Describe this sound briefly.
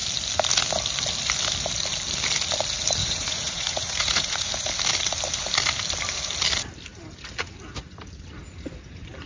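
Wood fire crackling under a pan on a cast-iron brazier.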